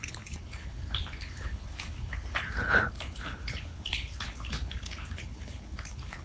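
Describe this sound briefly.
Small dog eating cooked chicken from a ceramic bowl on a feeding stand: faint wet chewing and small clicks.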